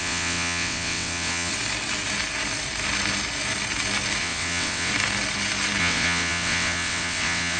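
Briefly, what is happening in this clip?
Stick (MMA) welding arc from a Weldinger EW 140 Mini inverter set to its maximum 140 A, burning steadily with a dense crackle as two weld beads are laid.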